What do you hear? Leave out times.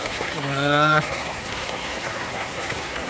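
Shallow, muddy river rushing and splashing over stones and boulders, a steady running-water sound.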